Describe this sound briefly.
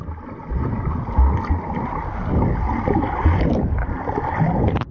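Muffled underwater water noise picked up by a camera moving through the sea.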